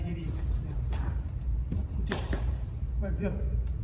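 Karate kata movements: one sharp snap about two seconds in, the uniform cracking on a technique, with softer movement sounds and quiet speech around it.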